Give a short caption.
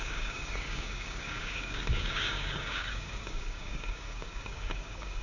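A Honda XR250 Tornado's single-cylinder four-stroke engine running as the dirt bike rides over a rough, rocky track.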